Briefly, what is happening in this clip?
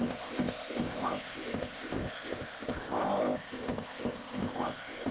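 Bambu Lab P1S 3D printer running its auto-calibration.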